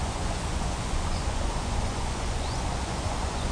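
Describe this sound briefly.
Steady outdoor ambience: wind rumbling on the microphone with a rushing hiss, and a few faint high chirps.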